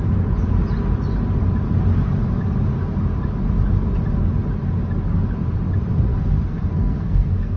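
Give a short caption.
Car driving on city streets: a steady low rumble of engine and road noise, with a faint steady high tone and a few brief sharp ticks.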